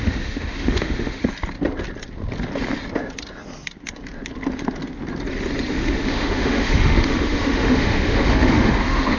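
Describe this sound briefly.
Mountain bike riding down a steep dirt trail: continuous tyre and ride noise, with knocks and rattles from the bike over roots and bumps.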